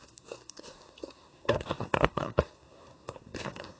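Close handling noise: crinkly rustling and crackling in short clusters, heaviest in two bursts, about two seconds in and again near the end.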